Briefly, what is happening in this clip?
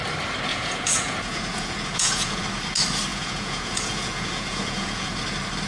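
Kitchen work: scattered clinks and knocks of cookware and utensils over a steady low hiss.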